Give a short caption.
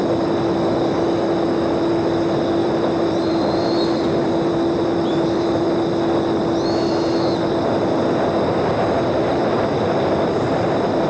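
Electric motor and propeller of a small homemade radio-controlled airplane running at steady throttle in flight: a constant hum over rushing air noise.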